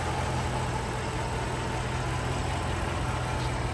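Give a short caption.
Chrysler 300C's 5.7-litre Hemi V8 idling steadily with the bonnet open.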